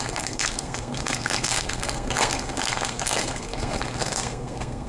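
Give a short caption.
A baseball card pack's wrapper crinkling and crackling as it is handled and torn open by hand.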